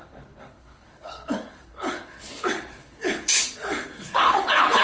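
A live spring-loaded mousetrap snapping shut once, sharp and sudden, about three seconds in, between short bursts of audience laughter; louder laughter follows the snap.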